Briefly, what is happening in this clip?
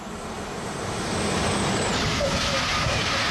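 ÖBB Railjet train led by its electric locomotive passing at high speed.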